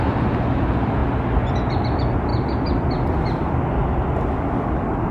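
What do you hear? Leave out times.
A steady low rumble and hiss of outdoor background noise.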